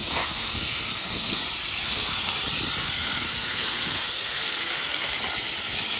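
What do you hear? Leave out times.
Garden hose spray nozzle jetting water onto the fins of an HVAC condenser coil: a steady hiss of spray rinsing coil cleaner and dirt out of the coil.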